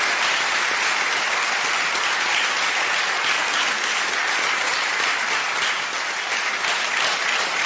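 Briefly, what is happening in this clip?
Concert audience applauding.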